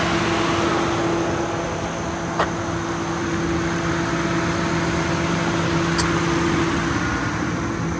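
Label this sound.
car engine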